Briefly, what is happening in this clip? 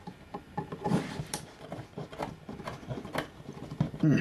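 Screwdriver turning small painted screws out of a metal aircraft control panel: scattered light clicks and scrapes as the tip works the screw heads and the panel is handled.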